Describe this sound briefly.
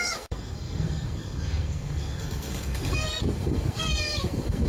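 Juvenile channel-billed cuckoo screaming to beg for food.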